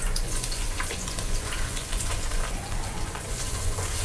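Sliced onions and green chillies sizzling steadily in hot oil and ghee in an aluminium pot, with faint crackles, as chopped mint and coriander leaves are tipped in on top.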